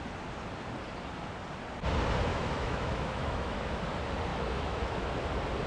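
Fast-flowing river rushing over rapids and a small weir, a steady roar of water running high after heavy rain. A quieter steady rush gives way abruptly about one and a half seconds in to the louder, fuller sound of the white water.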